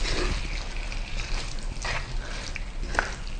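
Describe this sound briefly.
Wooden spatula stirring and scraping chicken fry around a heavy black pot, with a faint sizzle from the hot pan.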